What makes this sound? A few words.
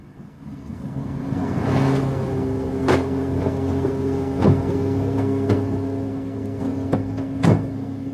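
car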